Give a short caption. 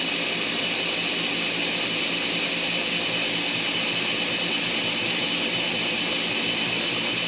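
Countertop blender running steadily, blending milk, strawberries and ice cream into a milkshake.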